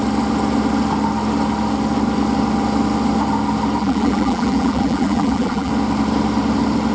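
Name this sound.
tractor engine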